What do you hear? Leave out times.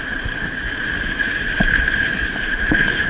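Mountain bike ridden along dirt singletrack: low wind and tyre rumble, with a few sharp knocks and rattles from the bike, under a steady high-pitched whine.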